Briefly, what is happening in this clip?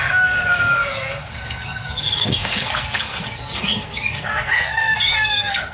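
A rooster crowing.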